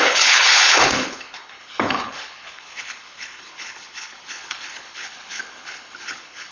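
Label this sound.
cordless drill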